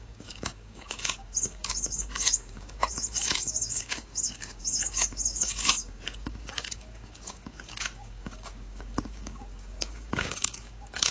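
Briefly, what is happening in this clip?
Dog chewing a dried pig ear.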